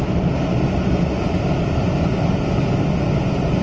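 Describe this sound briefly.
Steady in-car driving noise: a car's engine and its tyres on a snow-covered street, a constant low rumble heard from inside the cabin.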